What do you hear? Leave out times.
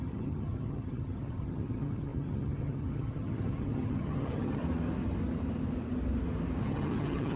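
City street traffic, with a heavy vehicle's engine running close by.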